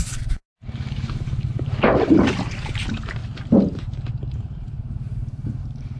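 Footsteps squelching in wet, waterlogged mud, a few heavier steps about one and a half and three and a half seconds in, over a steady low rumble.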